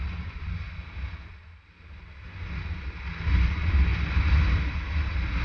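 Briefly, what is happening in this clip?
Wind rushing over a motorcycle-mounted microphone while riding on a gravel road, with gusty low rumble and road noise.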